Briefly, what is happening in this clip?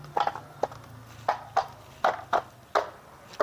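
About a dozen sharp, irregular knocks and clacks of a Yamaha Crypton's aluminium crankcase being handled and pressed together by hand.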